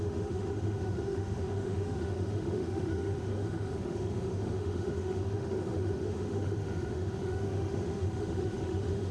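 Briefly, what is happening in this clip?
Steady cockpit noise of an Airbus A320 full flight simulator on approach: simulated engine and airflow rumble with a faint whine drifting slightly in pitch.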